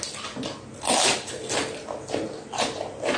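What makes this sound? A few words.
chewing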